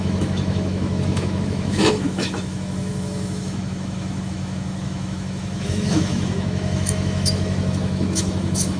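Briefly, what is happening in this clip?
JCB JZ 235 LC crawler excavator's diesel engine running steadily as the machine works its boom and bucket.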